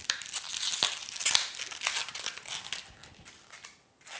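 Latex twisting balloon (a small gray 160) being handled and tied off: irregular rubbing, crinkling and clicking of the rubber in the hands, dying down near the end.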